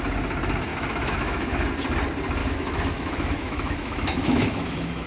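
Swaraj 735 XT tractor's three-cylinder diesel engine running steadily while pulling a trolley.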